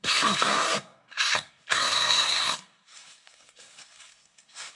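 A power drill running in three short bursts, the last and longest about two seconds in.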